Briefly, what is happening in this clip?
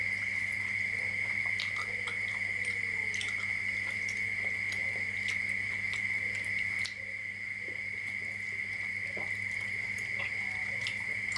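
Close-up eating sounds: small wet clicks and lip smacks of chewing and handling soft food with the fingers, scattered through, over a loud steady high-pitched drone and a low hum.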